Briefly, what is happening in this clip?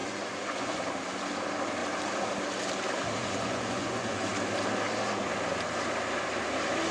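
Pickup truck driving through a shallow stream: its engine running under a steady rush of splashing water.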